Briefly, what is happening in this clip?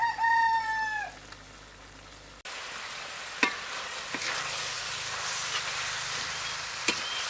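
Meat and green beans sizzling as they are stir-fried in a wok, with the spatula knocking and scraping on the metal now and then.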